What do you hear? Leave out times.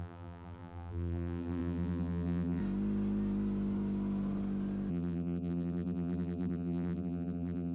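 Quad bike (ATV) engine running under way while being ridden.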